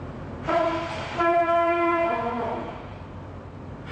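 Trumpet blown in three held notes: a short one, a longer one at about the same pitch, then a lower note that ends a little under three seconds in.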